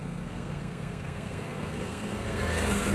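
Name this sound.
motor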